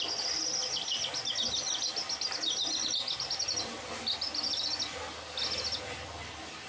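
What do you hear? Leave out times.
Young chicks peeping.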